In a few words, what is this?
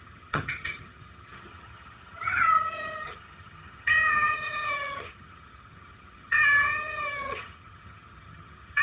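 cat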